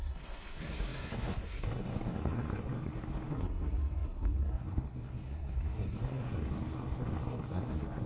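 E-flite Valiant 1.3m RC plane's electric brushless motor and propeller whining, the pitch rising and falling with the throttle as the plane taxis on the runway. Heavy wind rumble on the onboard camera's microphone.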